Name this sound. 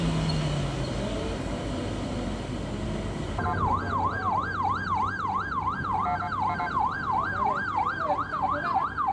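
siren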